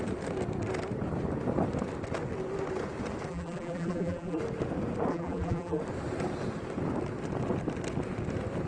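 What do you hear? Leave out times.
Road noise from a vehicle rolling along a paved street, with wind buffeting the microphone. A faint hum comes and goes underneath, and there are a few short knocks.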